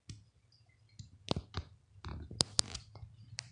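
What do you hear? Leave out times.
Irregular sharp clicks and taps, some in quick runs, over an intermittent low rumble: handling noise of a hand-held camera being moved.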